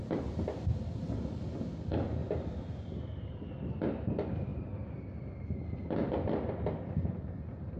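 Residential fireworks and firecrackers going off: scattered sharp bangs and pops over a continuous rumble and crackle of more distant explosions, with a quick cluster of bangs about six and a half seconds in. A long whistle falls slowly in pitch through the middle.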